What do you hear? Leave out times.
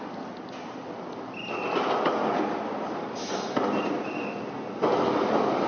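Metal clanking and scraping in rough bursts: a crane's steel hook and chain sling being worked against steel road plates as they are freed, with a few brief metallic squeaks.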